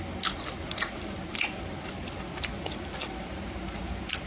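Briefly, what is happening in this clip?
A person chewing a mouthful of tteokbokki rice cake with the mouth closed, quietly, with scattered small wet mouth clicks.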